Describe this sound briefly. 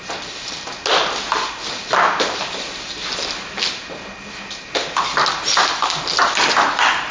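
Table tennis ball being played in rallies, clicking off the bats and bouncing on the table in quick sharp taps.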